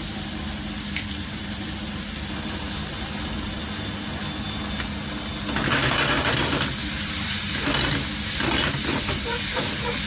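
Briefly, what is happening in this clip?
Chopped vegetables and cherry tomatoes sizzling steadily in a non-stick frying pan.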